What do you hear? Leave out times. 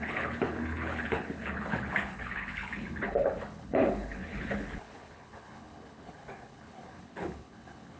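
Wet spin mop worked over a tiled floor: water swishing and scrubbing with small knocks of the mop.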